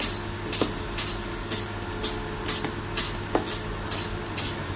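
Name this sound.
knife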